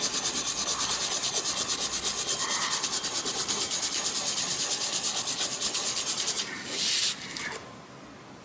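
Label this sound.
pencil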